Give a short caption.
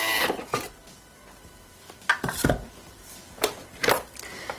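Thermomix TM6 kitchen machine: a short beep.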